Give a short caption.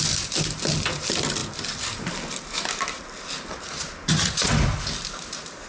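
Irregular scraping and knocking from hand work on the gravel and rigid-foam footing base.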